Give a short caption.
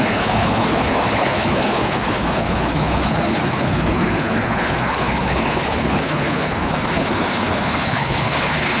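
City street traffic: buses and cars driving past, a low engine drone that rises and falls as vehicles pass.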